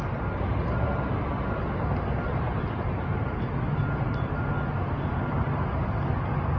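Steady low rumble of road traffic and city background noise, with a few faint brief high tones.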